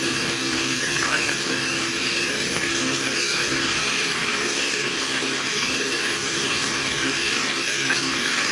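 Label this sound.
motorcycle engine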